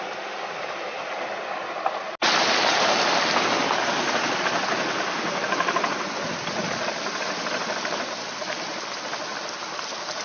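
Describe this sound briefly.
Wind rustling through the leaves of golden aspens, a dense pattering hiss.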